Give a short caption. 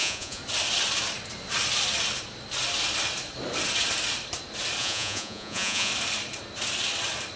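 Sandwich panel production line machinery running.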